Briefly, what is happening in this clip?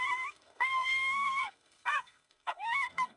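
Hunting dog yelping in a string of high-pitched, wavering cries, about six in a row.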